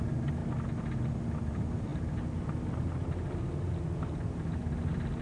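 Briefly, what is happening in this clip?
Steady engine drone and road rumble of a car being driven along a snowy road, heard from inside the cabin.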